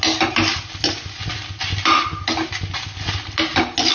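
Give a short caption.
Spatula stirring dry Byadgi red chillies in a kadai.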